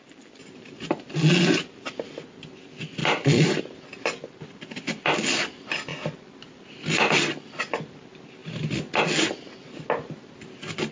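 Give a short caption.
Large kitchen knife cutting a sweet potato into chunks on a wooden cutting board.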